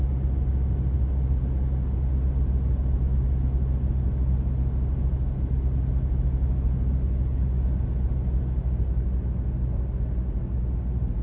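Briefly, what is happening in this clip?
Steady road and engine drone inside a car cruising on an open highway.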